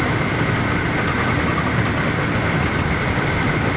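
Steady machine running noise, even in loudness, with a constant high whine held throughout.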